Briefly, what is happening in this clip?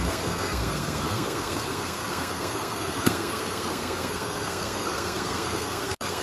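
Small, fast woodland stream running over rocks, a steady rush of water.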